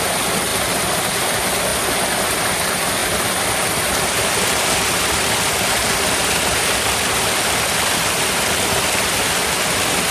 Soundscapes > Nature
This sound was captured in one of the rivers in Trevejo, Spain.